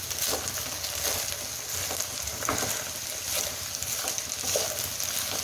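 Fried rice being stirred in a pan on high flame: a soft sizzle under a spatula scraping and knocking against the pan about once a second.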